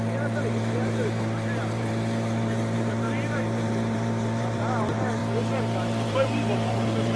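Volvo Crescent 25 hp outboard motor running at a steady cruising speed, pushing a small boat along a river with an even, unchanging drone.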